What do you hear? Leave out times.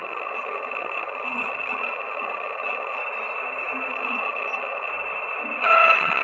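H0-scale model train running on track: the steady whirring hiss of a PIKO SM42 model locomotive's motor and gears with its wheels rolling on the rails.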